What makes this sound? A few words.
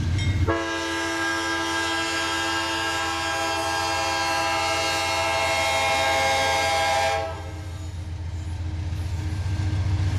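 freight train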